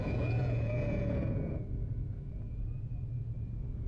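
Low, steady engine and road rumble of a moving bus heard from inside the cabin. It turns duller and quieter about one and a half seconds in.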